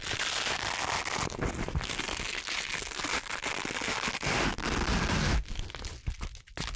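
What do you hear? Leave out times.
Hook-and-loop (Velcro) fastener being pulled apart again and again.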